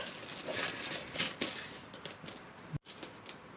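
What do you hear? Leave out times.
Metal coins clinking and jingling against each other as they are handled and sifted through a pile, in irregular clusters of sharp clinks.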